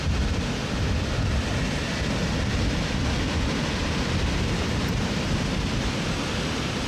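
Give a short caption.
Small waves breaking and washing up a sandy beach: a steady rush of surf, with irregular low wind rumble on the microphone.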